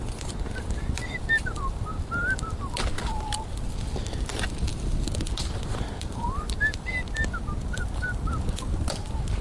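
Wood campfire crackling with scattered sharp pops, the loudest about two and a half seconds in, over a low rumble. A warbling whistled phrase rises and falls twice, once near the start and again in the second half.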